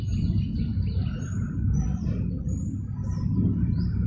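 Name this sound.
bird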